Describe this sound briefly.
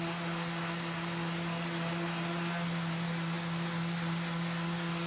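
Mirka random orbital sander running steadily with 180-grit abrasive on an acrylic (Perspex) sheet: a steady motor hum over the hiss of sanding.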